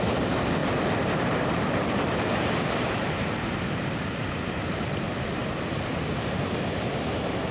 竹安里, Toucheng Township, Yilan County - Sound of the waves
Sound of the waves, On the beach
Zoom H2n MS+XY